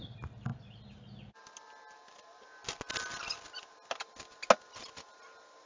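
A few scattered light clicks and knocks with a brief rustle, from a person moving about and handling small parts at an SUV's open tailgate. The sharpest click comes a little under five seconds in.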